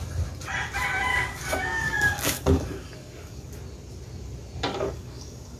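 A rooster crows once, one long call of about two seconds. A sharp knock follows just after it, and a fainter one a couple of seconds later.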